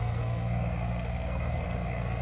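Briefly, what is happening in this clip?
Steady running of a tractor-type engine at an even pace.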